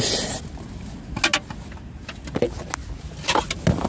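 Handling noise inside a car: a short rustle, then a string of sharp clicks and knocks at irregular intervals.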